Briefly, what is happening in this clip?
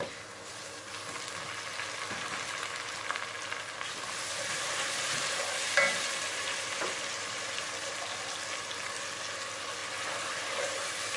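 Chopped tomatoes sizzling in hot oil with fried onions in a steel pot, stirred with a wooden spoon that knocks sharply against the pot a few times.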